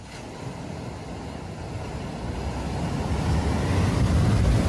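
Lexus SUV ploughing through flood water at a ford, its bow wave and spray rushing and splashing over a low rumble, growing steadily louder as it approaches and loudest near the end.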